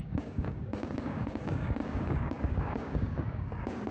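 Fireworks display: many sharp bangs and crackles in quick, irregular succession over a steady low rumble.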